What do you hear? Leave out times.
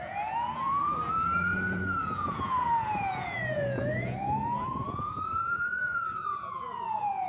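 Vehicle siren on the wail setting.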